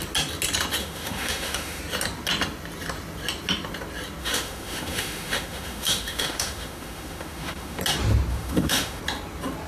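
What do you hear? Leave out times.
Metal parts of a Stanley hand plane being handled and fitted: irregular small clicks, taps and scrapes as the blade and lever cap are seated and adjusted on the cast iron body, with a few louder knocks among them.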